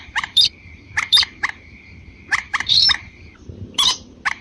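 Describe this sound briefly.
Recorded lure calls of wetland rails, the sintar crake mixed with mandar and other marsh birds, played to draw birds into a night net. Rapid sharp call notes repeat over a steady high trill.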